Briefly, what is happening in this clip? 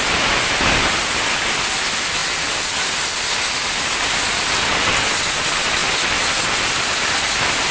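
CNC cutting torch on a gantry table, with a quiet machine hum and a few clicks.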